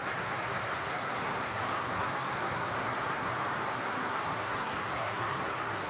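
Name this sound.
waterfall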